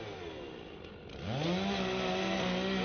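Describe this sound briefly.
Two chainsaws running at high revs, cutting through OSB roof sheathing. The engine note is steady for most of the time.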